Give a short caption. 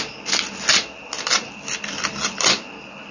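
A crumpled paper wrapper being unfolded and crinkled in the hands.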